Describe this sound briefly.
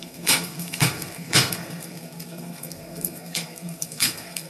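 Wood fire crackling in a stove.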